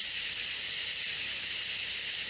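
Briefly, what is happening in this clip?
Summer-night chorus of insects and frogs: a dense, steady, high-pitched insect drone.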